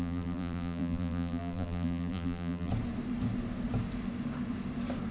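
Cleaver slicing cooked offal on a wooden cutting board, the blade knocking on the wood a few times at irregular intervals, over a steady low hum.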